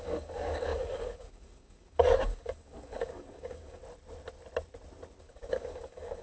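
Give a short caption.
Underwater recording under pond ice.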